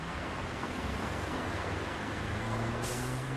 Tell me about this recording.
peculiar places exhibition, landscape architecture, urban, urban initiatives